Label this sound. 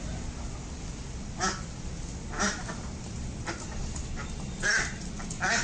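duck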